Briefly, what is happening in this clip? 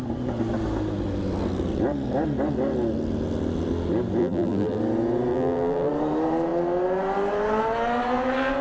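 Kawasaki Z800's 806 cc inline-four engine pulling away from low revs and accelerating.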